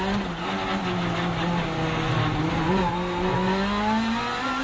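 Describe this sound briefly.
The engine of a supercharged Lotus Exige race car is worked hard on track, its pitch rising and falling through corners, with tyres squealing at times.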